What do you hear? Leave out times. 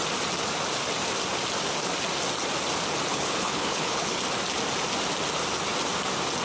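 Steady rain falling on a flooded paved surface, drops splashing into standing water, at an even level throughout.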